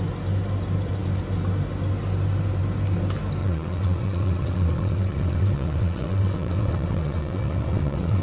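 A steady low machine hum over a rumbling hiss, running without a break, with a few faint light ticks.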